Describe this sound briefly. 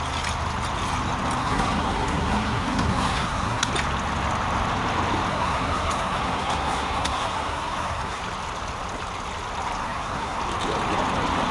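Brook water running and trickling through a jam of logs and litter at a small waterfall: a steady rush that swells and eases a little.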